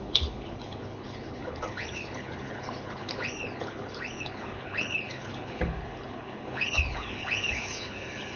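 A small bird chirping over and over, short chirps that each rise and fall in pitch, about one or two a second, with a couple of faint clicks among them.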